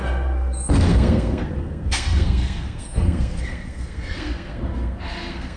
Church of the Annunciation of the Blessed Virgin Mary, Prague, Czech Republic - Orthodox Church of the Annunciation of the Blessed Virgin Mary
Good Friday preparation at empty Orthodox Church of the Annunciation of the Blessed Virgin Mary in Prague 2. The gothic building is used currently by Orthodox Church.